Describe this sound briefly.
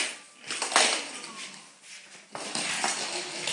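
Plastic ladybug pull-toy rolling and clattering over a hardwood floor as it is dragged on its string.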